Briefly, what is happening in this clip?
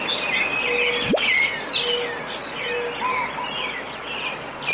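Wild birds singing and chirping outdoors, many short overlapping calls and trills.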